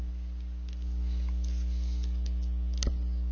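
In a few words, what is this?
mains hum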